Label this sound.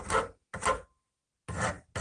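file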